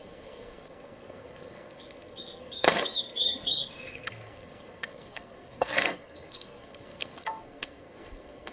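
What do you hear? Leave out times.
Shovel scooping and scraping earth over a fire pit, with scattered sharp strikes.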